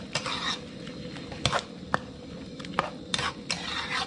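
Metal spatula scraping and clinking against a metal wok while stir-frying a thick coconut-milk mixture of fermented soybean paste, minced pork and chopped shrimp, with a soft sizzle underneath. There are about eight sharp scrapes and knocks at uneven intervals.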